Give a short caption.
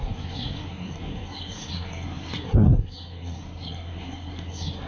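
Small birds chirping again and again.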